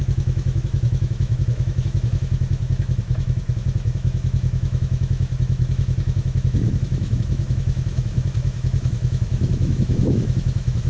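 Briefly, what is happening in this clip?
Polaris RZR side-by-side's engine running steadily at low revs as it crawls through a flooded mud trail.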